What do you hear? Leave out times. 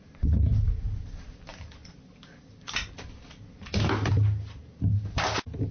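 Irregular soft thumps and fabric rustling as stuffed toys and bedding are tossed about and hanging coats are pushed aside.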